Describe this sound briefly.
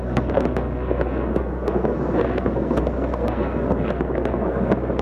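Fireworks and firecrackers going off all over a city: a dense, continuous crackle of many sharp pops over a low steady hum.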